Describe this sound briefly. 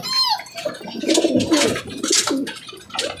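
A flock of domestic pigeons cooing and calling, with many short, repeated higher calls over the low coos, and scattered sharp taps and clicks.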